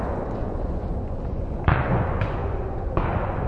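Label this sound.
gunshot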